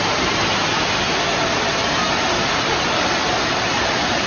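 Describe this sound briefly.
Steady, loud rushing-water noise of an indoor water park hall: water pouring through the slides, the lazy river and a rock waterfall, with the hall's echo.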